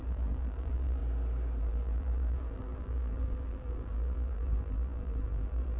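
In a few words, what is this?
air conditioner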